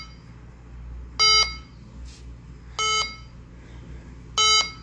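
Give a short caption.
Radionics alarm keypad's sounder giving its exit-delay warning.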